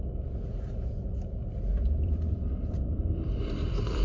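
Car engine and road rumble heard from inside the cabin, growing louder about two seconds in as the car gets under way, with a short hiss near the end.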